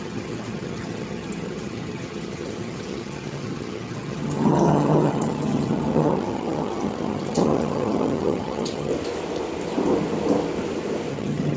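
Steady rain with scattered drop ticks, then thunder about four and a half seconds in: one loud peal followed by several weaker rolling rumbles.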